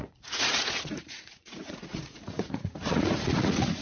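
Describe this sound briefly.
Cardboard shipping box being opened by hand.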